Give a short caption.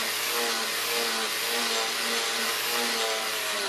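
Electric angle grinder with a sanding disc running continuously.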